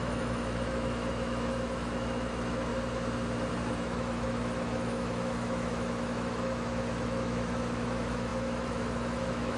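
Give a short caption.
Thermwood Model 90 five-axis CNC router running, its spindle driving a small cutter through low-density polyurethane foam: a steady machine whine and hiss with several held tones.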